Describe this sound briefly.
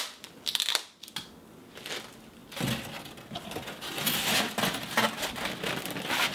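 Paper and cardboard rustling and scraping as white sheets are handled and pulled from a cardboard box. There are a couple of short crinkles early on.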